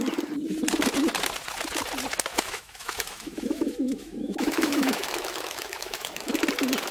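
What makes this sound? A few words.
pigeon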